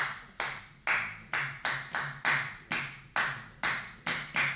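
A man clapping his hands, beating out a 9/8 rhythm as a steady run of sharp claps, about three a second.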